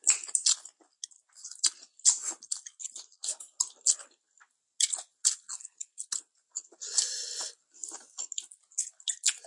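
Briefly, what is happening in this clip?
Two people eating a Korean home meal with chopsticks, recorded close up for a mukbang: a steady run of short, irregular chewing and biting sounds.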